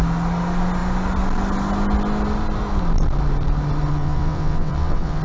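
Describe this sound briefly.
Car engine heard from inside the cabin, accelerating away.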